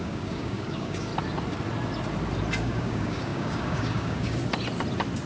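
Light, scattered footfalls of a child running in sandals on concrete, coming more often in the second half, over a faint steady outdoor background.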